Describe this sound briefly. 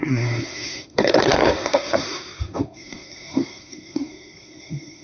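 Small metal clicks and scraping as a wire circlip is worked around in the piston-pin bore of a chainsaw piston with a pick.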